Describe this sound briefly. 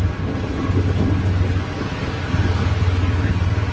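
Motorbike traffic heard from a moving motorbike: a steady low engine and road rumble, uneven in strength, with the hum of other scooters passing.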